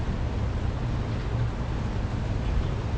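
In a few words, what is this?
wind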